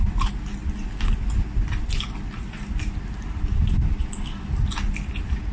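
Close-miked chewing of soft hot-pot food: wet mouth clicks and smacks at irregular intervals.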